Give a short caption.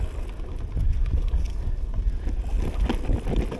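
CUBE Cross Race gravel bike rolling over a bumpy dirt trail strewn with dry leaves: steady tyre and wind rumble with frequent clattering knocks as the bike jolts over bumps.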